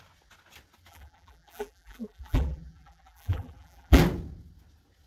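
A run of knocks and thuds, each dying away quickly, the loudest about four seconds in.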